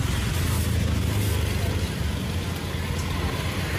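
A motor vehicle's engine running low and steady, loudest in the first couple of seconds, over general street noise.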